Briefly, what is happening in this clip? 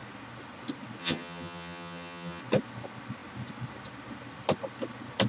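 A handful of sharp clicks and knocks from a plastic PC cooling fan and liquid-cooler parts being handled and fitted.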